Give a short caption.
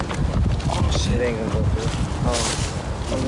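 Indistinct voices of people talking in the background, with a few brief knocks or rustles.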